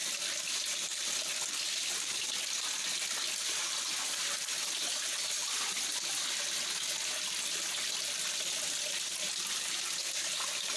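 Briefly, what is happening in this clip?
Water running steadily into a shallow hatchery tank: an even, unbroken rush of flowing water.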